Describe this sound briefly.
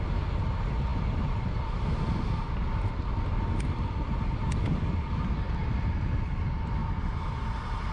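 Wind rushing over a handlebar-mounted camera's microphone as a road bike coasts at about 25–30 mph.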